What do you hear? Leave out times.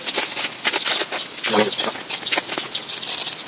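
Potting soil being worked by hand and with a metal hand trowel in a plastic pot: faint, irregular scratching and rustling.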